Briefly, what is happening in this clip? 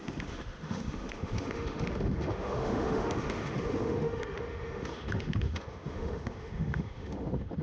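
GasGas enduro dirt bike running at low speed down a rough dirt trail, its engine mixed with rattles and knocks from the chassis and tyres over bumps, and wind buffeting the microphone.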